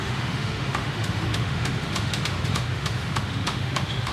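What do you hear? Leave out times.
Cleaver chopping crispy roast pork.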